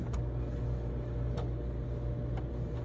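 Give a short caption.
Steady low hum of running commercial tumble dryers, with a few brief clicks over it.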